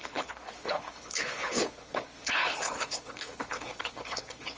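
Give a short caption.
A person eating close to the microphone.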